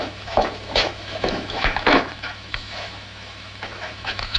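A handful of short knocks, clunks and rustles in the first two seconds or so, then a few fainter ticks near the end: people shifting about a wooden room and handling a rifle and a ledger at a wooden table.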